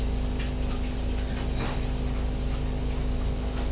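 A few faint computer mouse clicks over a steady low background hum.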